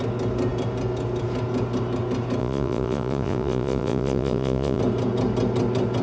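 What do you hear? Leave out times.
Metal lathe running steadily with a low, even hum, turning a chainsaw cylinder during a slow final facing cut on its base.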